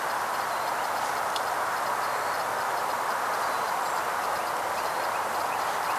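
Steady outdoor background noise with faint, high bird chirps repeating every second or so.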